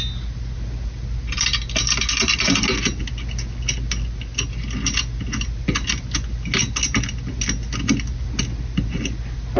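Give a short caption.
Screwdriver turning the mounting screws of a metal bias binder attachment on a sewing machine bed: many small metallic clicks and scrapes, with two louder knocks along the way.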